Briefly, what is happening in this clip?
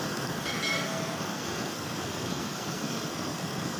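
Fast-flowing stream rushing over rocks: a loud, steady rush of water.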